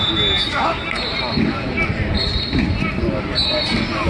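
Open-air football practice: voices calling out across the field and a sharp smack about a second in, typical of a football hitting a receiver's hands, over a low rumble.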